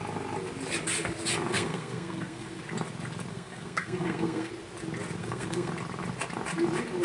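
Domestic cat purring steadily while eating dry kibble, with scattered faint crunching clicks.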